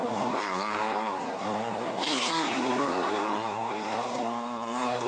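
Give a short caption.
Several 500cc motocross bikes racing on a dirt track, their engines revving up and down through corners, with a few brief louder bursts.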